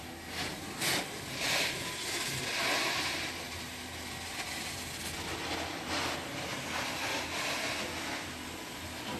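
Truck-mounted hot-water extraction wand (a Zipper carpet wand) sucking air and water out of carpet: a steady rushing hiss over a low hum. It swells several times as the wand is pushed and pulled across the carpet.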